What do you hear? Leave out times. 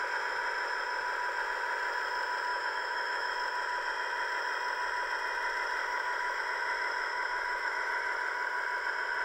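Dapol 00 gauge Class 59 model's sound decoder playing the EMD two-stroke diesel engine sound through its tiny onboard speaker while the model runs. A steady, thin engine drone with no deep bass.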